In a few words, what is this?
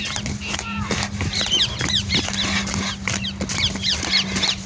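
birds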